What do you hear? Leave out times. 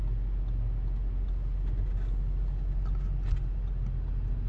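Steady low rumble of engine and road noise inside the cabin of an Audi Q7 SUV while it is driven.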